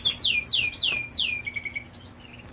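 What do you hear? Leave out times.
Caged European goldfinches singing.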